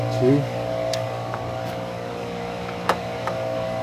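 Steady motor drone holding several even tones, with a short rising squeak about half a second in and a few sharp clicks, the loudest about three seconds in.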